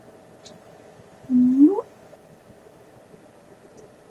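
A short, rising closed-mouth hum from a woman's voice, about one and a half seconds in, held briefly and then gliding up in pitch like a questioning "hmm?". Otherwise the room is quiet.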